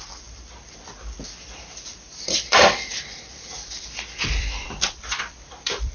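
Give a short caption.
Off-camera handling sounds at a worktable.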